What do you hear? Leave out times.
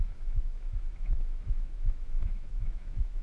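Low, irregular rumbling of wind buffeting and ride vibration on the microphone of a camera carried on a mountain bike rolling along a paved road.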